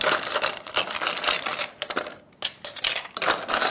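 Ice cubes clattering into a cocktail shaker, in two spells of rattling with a short lull a little past halfway.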